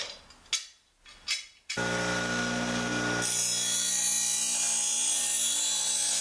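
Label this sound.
bench grinder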